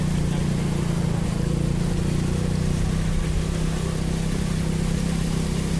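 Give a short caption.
Motorcycle engine running steadily at low speed through flood water.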